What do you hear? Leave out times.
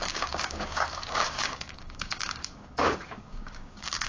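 Trading-card packaging being torn open.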